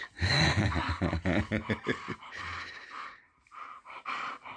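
English bull terrier giving a low, pulsing growl-like grumble for about two seconds, then going quieter: a contented play grumble while being rubbed.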